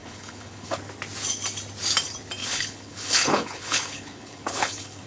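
Irregular clinks and light scrapes of small hard objects being handled, with a longer, fuller scrape about three and a half seconds in.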